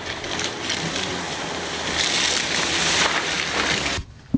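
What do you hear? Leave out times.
A Ford Focus hatchback driving slowly over a rutted, muddy dirt track, its tyres sloshing through puddles and mud.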